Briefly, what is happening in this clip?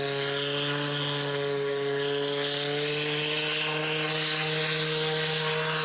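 A steamship's steam whistle blowing one long, steady blast with a hiss of steam over it.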